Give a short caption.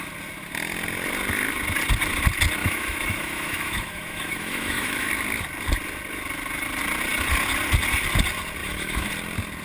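Yamaha dirt bike engine running and revving up and down while ridden over rough ground, its pitch rising and falling repeatedly, with frequent low thumps from the bumps.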